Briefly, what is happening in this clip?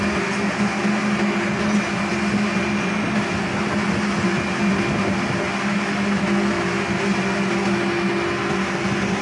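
Steady mechanical drone with a constant hum, like an engine or motor running at an even speed.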